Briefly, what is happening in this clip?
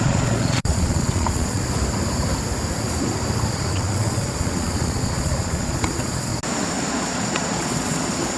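Insects droning steadily in several high, even tones over the rushing of a flowing river.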